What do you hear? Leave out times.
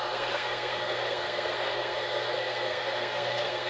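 A switch-mode bench power supply's cooling fan running at full speed, a steady rush of air with a thin steady tone through it. The fan stays at top speed even with little or no load, which the owner suspects is not right.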